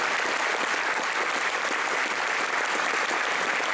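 Audience applause: many hands clapping in a dense, steady wash, greeting the end of a sung performance.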